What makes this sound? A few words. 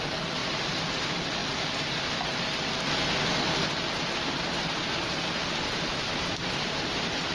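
rain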